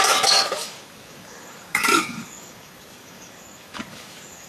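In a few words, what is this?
water pouring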